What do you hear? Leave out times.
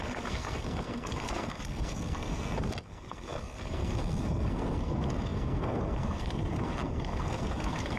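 A Propain Tyee mountain bike rolling fast over a dirt and gravel trail, heard from a camera mounted on the bike: tyres crunching over loose stones, with the bike rattling and knocking over bumps.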